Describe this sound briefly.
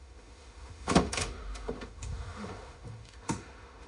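Wooden hotel room door being opened.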